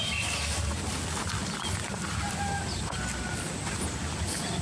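Outdoor ambience: a steady low rumble with a few short, high chirping animal calls, and two sharp clicks about two and three seconds in.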